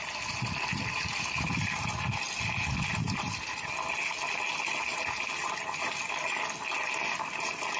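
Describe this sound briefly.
Liquid poured from a bucket through a plastic-bottle funnel and pipe into a plastic barrel.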